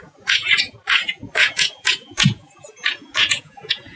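Chalk tapping and scratching on a blackboard as symbols and letters are written: an irregular run of short sharp clicks, about three a second, with one heavier knock about halfway through.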